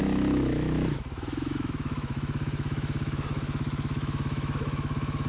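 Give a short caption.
Dirt bike engine running at low revs on technical trail, the engine note stepping up and down several times as the throttle opens and closes.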